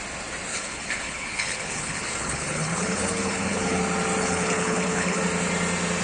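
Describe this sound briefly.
Steady traffic-like noise.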